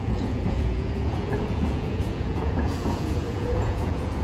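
Hiroshima Electric Railway streetcar running past, a steady rumble of wheels on rails with a faint rising whine.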